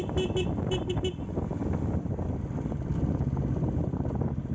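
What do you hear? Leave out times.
Bajaj Pulsar NS200's single-cylinder engine running steadily as the bike is ridden, with heavy rumbling road and wind noise.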